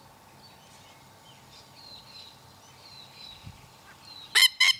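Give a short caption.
Masked lapwing giving very loud, strident calls in a threat display over its nest: a string of sharp single calls.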